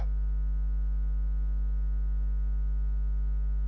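Steady low electrical hum with a stack of fainter steady tones above it, unchanging throughout, heard through the microphone and sound system.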